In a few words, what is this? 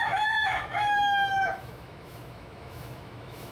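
rooster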